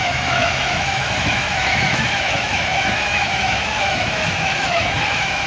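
A motor running with a steady whine that wavers slightly in pitch, over a low rumble.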